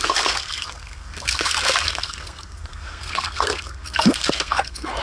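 Irregular splashing and sloshing of river water as a hooked trout struggles on the line, with one louder sudden sound about four seconds in.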